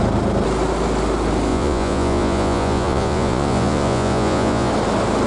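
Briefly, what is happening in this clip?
Engine of the Kiha 1 railcar running steadily inside the car.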